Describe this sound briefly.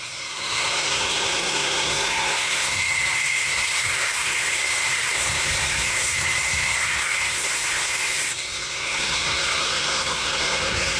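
Angle grinder cutting through a steel pipe, the stub of an old basketball hoop post set in concrete.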